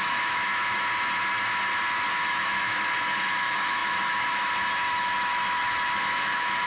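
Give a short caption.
An 18.5 kW Tesla-type disc sand pump with five discs at 20 mm gaps running steadily with a constant high whine, its discharge jet splashing into a barrel.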